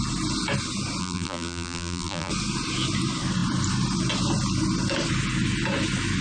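Bread gulab jamun balls sizzling as they deep-fry in hot oil, with a wooden spatula clicking against the pan now and then as they are stirred.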